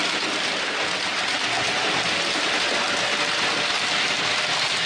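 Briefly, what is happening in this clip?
Model trains rolling along the track: a steady rush of small metal wheels on rails.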